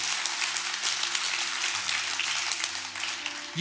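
Congregation applauding steadily in a large auditorium, a dense even patter of many hands.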